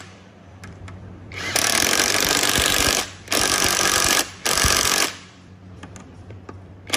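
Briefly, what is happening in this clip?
Cordless impact driver hammering on the hex-socket bolts of a gear reducer's flange cover, one bolt after another, in seven short bursts with pauses between them.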